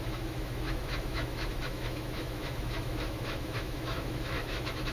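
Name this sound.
scraping tool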